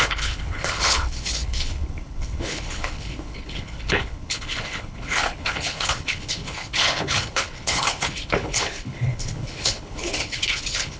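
Scissors snipping through paper in short, faint, irregular cuts.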